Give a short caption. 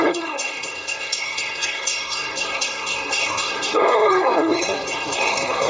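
An ACE commuter train sounds its horn in the standard grade-crossing pattern: long, long, short, long. The last blast drops in pitch as the train comes alongside.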